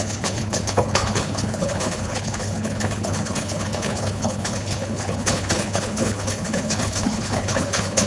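Wire balloon whisk beating sabayon in a stainless steel bowl: rapid, rhythmic clicking and scraping of the wires against the metal as the egg mixture is whisked over simmering water to thicken without curdling. Under it runs a steady low hum.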